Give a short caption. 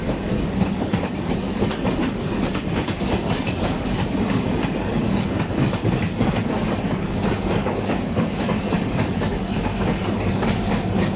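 Two Indian passenger trains running side by side, heard from the open door of one: a steady rumble with fast clickety-clack of coach wheels over rail joints.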